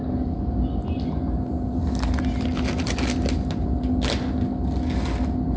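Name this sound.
snack packet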